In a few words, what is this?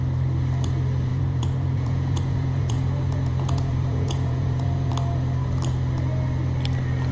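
computer mouse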